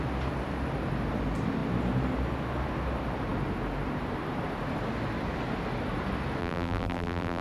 Berlin, Leibzigerstrasse, Deutschland - Stadtambi, Mitternacht
Auf dem Balkon. 23. Stockwerk.
Berlin, Germany, 8 June